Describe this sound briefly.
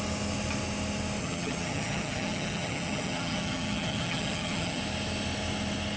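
Steady hum and hiss of a TIG welding arc at 175 amps from a Miller Dynasty 280, held on a walking-the-cup root pass.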